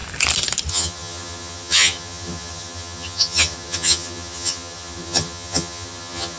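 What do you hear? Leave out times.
Close handling of glossy slime.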